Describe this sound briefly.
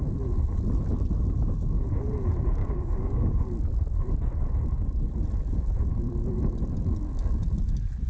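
Steady low rush of wind on the microphone and flowing river water, with no clear pattern or sudden sounds.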